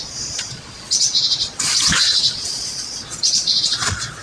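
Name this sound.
insects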